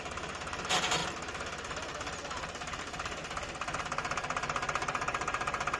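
Tractor diesel engine running hard with a fast, even knocking beat, as when pulling a loaded trolley. It gets louder about four seconds in, with a short burst of noise about a second in.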